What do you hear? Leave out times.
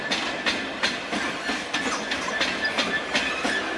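DB Schenker Class 66 diesel locomotive running light past at close range.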